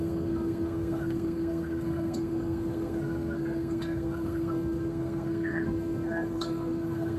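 Steady cabin noise inside a jet airliner taxiing on the ground: a constant single-pitched hum over a low rumble, with a few faint ticks.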